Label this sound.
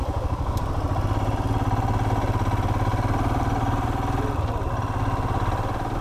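motorcycle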